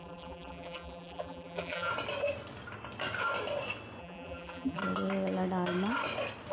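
Steel ladle stirring thick dalma in an aluminium pressure cooker, scraping and clinking against the pot's sides in three bouts, about one and a half, three, and four and a half seconds in.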